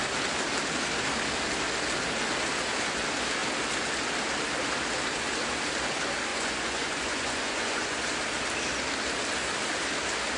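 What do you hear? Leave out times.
Steady rain falling on wet ground and puddles.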